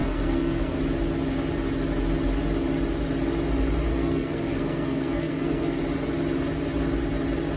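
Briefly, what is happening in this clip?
Small electric motor of a cue lathe switching on and running steadily, spinning a billiard cue with a low, even hum.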